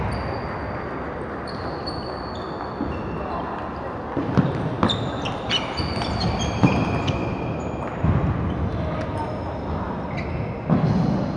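Table tennis rally: a celluloid-type ball clicking back and forth off paddles and table in quick succession about halfway through, over the steady hubbub of voices and other matches in a large hall. Short high squeaks of shoes on the wooden floor come and go.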